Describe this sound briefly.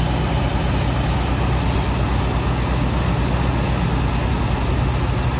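Dredger pump engine running steadily under the constant hiss of a high-pressure water jet washing sand into slurry.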